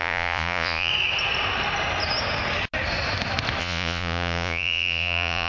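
Basketball being dribbled and bouncing on a hardwood gym floor during play, with players' voices ringing around the hall. The sound cuts out for an instant about two and a half seconds in.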